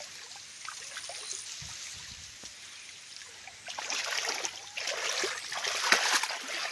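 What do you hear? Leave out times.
Irrigation water trickling along an earthen field channel, mixed with tall grass rustling and brushing close to the phone as someone walks.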